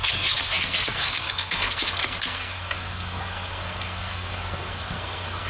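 A hand tool scraping and knocking against a crusted concrete piling in a quick run of sharp scrapes, about six a second for two seconds, breaking shell growth loose as chum for sheepshead. A steady low hum runs underneath.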